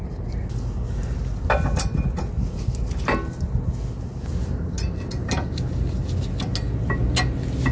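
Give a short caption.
Light metallic clicks and clinks of new brake pads being fitted into the spring clips of a rear brake caliper bracket, a few separate clicks over a steady low hum.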